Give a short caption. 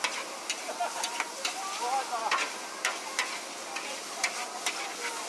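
Char kuey teow noodles sizzling in a hot wok over a gas flame.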